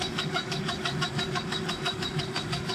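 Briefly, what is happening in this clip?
Borghi brush tufting machine at work, its tufting head driving filament tufts into the holes of a round floor-scrubber brush plate in a fast, even rhythm of strokes over a steady machine hum.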